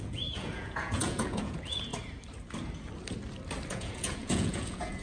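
Sheep moving about in a yard: scattered hoof clatter and knocks throughout, with a short call near the end.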